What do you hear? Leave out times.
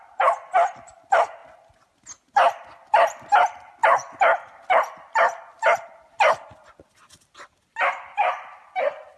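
A scent hound giving voice on a hare's trail.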